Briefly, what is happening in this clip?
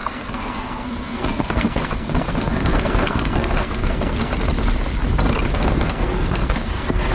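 Mountain bike being ridden down a dirt trail: a steady rushing rumble with frequent rattles and knocks as the bike goes over bumps.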